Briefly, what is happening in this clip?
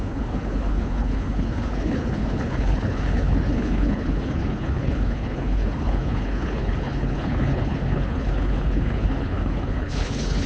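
A TER regional train running through the station beside the platform, a steady loud rumble of motors and wheels.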